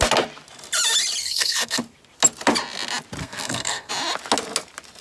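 Plastic chrome grille trim strip being pulled by hand off a Mini Cooper's front bumper: sharp snaps as its clips let go, plastic squealing and scraping against the bumper, more scattered snaps, and a longer loud scrape near the end.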